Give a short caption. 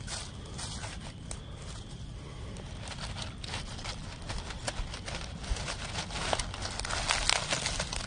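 Dry fallen leaves crackling and rustling as a hand moves through them.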